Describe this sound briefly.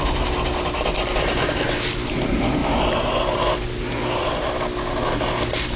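Coloured pencil rubbing and scratching on paper in many short shading strokes, faint.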